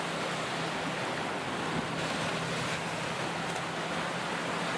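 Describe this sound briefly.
Ocean surf washing onto a beach, a steady rushing noise with no distinct rise and fall of single waves.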